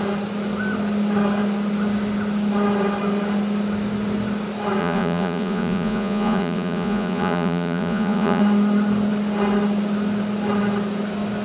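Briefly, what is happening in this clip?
CNC 3040 router's spindle running steadily while a V-bit engraves plywood in short strokes. Its stepper motors whine at shifting pitches as the head moves between cuts.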